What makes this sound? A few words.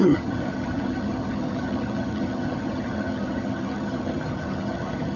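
washing machine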